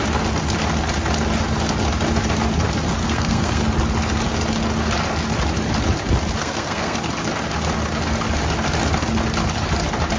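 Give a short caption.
Boat engine running steadily at a low hum under a constant hiss of water.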